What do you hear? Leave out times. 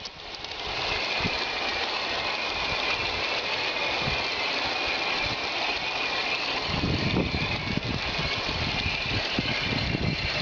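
Model Shay geared locomotive running on track: a steady mechanical whine of its electric motor and gearing over rolling wheel-on-rail noise.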